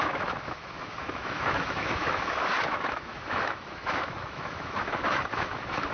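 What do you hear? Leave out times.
Wind buffeting the microphone of a moving vehicle over road and traffic noise.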